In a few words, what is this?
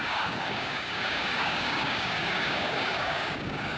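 jet airliner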